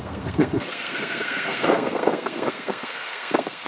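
Low road and engine rumble inside a Renault Arkana's cabin, cut off abruptly about a second in, giving way to outdoor sound: wind on the microphone with voices.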